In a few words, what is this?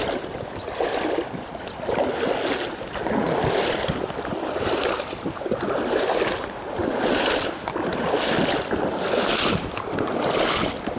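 wading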